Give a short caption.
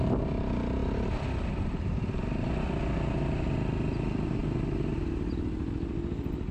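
A 125cc motorcycle's engine running while riding, under heavy wind rumble on an action camera's microphone.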